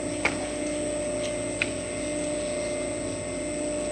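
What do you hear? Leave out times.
Electric screw-type oil press cold-pressing flax seed, running with a steady hum.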